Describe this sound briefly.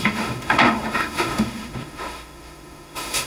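Knocks and clicks from a microwave oven being handled before it is taken apart: a few scattered sharp knocks.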